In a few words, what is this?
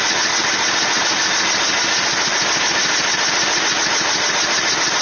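sawmill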